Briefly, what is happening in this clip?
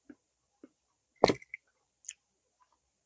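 Close-miked mouth sounds of eating barbecued pork ribs: scattered short wet smacks and clicks of chewing.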